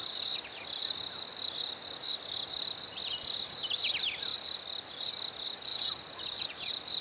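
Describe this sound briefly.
Crickets chirping in a steady, evenly pulsing trill, with a few faint, short falling chirps now and then.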